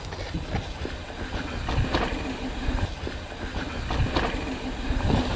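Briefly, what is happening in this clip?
Mountain bike ridden along a dirt trail: tyres rolling and the bike rattling and clicking over bumps, with wind rumbling on the microphone.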